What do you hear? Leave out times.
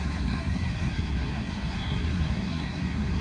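Covered hopper cars of a freight train rolling past at close range: a steady, loud, low noise of steel wheels running on the rails.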